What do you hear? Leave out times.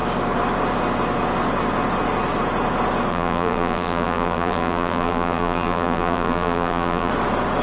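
City bus running steadily, heard from inside the passenger cabin: a constant hum with steady tones, a few faint rattles and clicks.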